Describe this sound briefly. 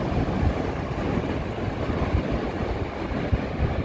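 Ocean surf breaking and washing up a sandy beach.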